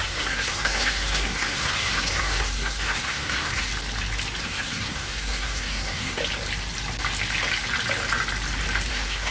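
Hot oil sizzling and crackling steadily around breaded trout fillets shallow-frying in a pan as they are turned over to brown the second side.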